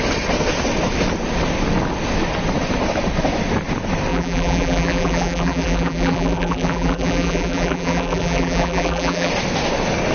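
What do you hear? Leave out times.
Indian Railways passenger train running at about 120 km/h, heard from inside the coach: a steady, loud rumble and rush of the wheels on the rails.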